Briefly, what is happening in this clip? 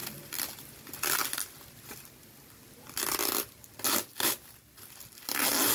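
Clear plastic wrap and packing tape being pulled and torn off a parcel by hand, in a series of irregular tearing and crinkling bursts.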